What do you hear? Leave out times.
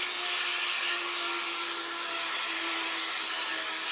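Garden hose spray nozzle spraying water from inside an air-conditioner condensing unit out through the coil fins: a steady hiss of water spray.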